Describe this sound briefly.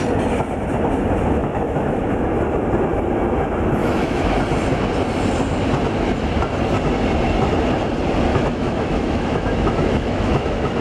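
Long freight train of tank wagons rolling past close by, hauled by a BR 185 electric locomotive: a loud, steady rumble of steel wheels on rail with clicks over the rail joints.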